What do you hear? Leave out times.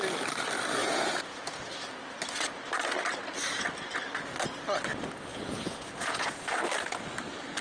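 Skateboard on flat asphalt during hospital flip attempts: urethane wheels rolling, and sharp wooden clacks of the tail popping and the board slapping down.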